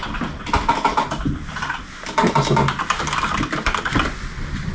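Typing on a computer keyboard: quick, irregular key clicks in flurries, busiest in the middle.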